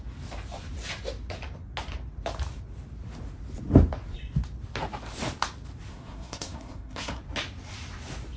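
Household handling sounds: scattered rustles and light knocks, with one sharp, much louder thump about four seconds in.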